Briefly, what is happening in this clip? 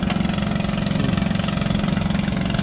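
Small engine of a motorized outrigger boat (bangka) running steadily at idle, with a low, even, fast-pulsing drone.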